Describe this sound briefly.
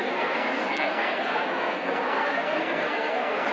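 Crowd chatter: many people talking at once in an indistinct, steady hubbub of overlapping voices.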